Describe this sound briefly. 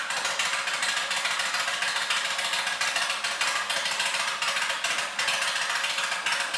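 2007 Honda VTX 1300C's V-twin running through its aftermarket exhaust: a loud, steady stream of rapid pulses that holds at much the same level throughout.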